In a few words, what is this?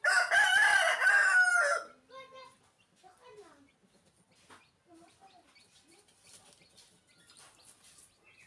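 rooster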